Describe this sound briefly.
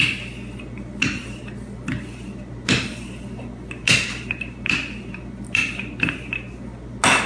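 Old wooden rolling pin clacking as it is rolled back and forth over pie dough on a granite counter.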